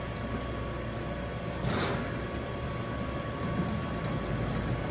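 Steady machine hum from an automatic liquid-filling station filling plastic jugs. About one and a half seconds in there is a brief rush of noise, and a few light knocks come near the end.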